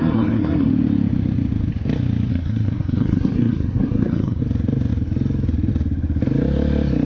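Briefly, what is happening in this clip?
Honda CRF230F's air-cooled single-cylinder four-stroke engine under way.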